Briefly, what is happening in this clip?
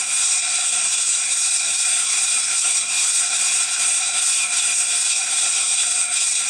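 Ammco brake lathe turning a brake drum while the cutting bit machines its braking surface.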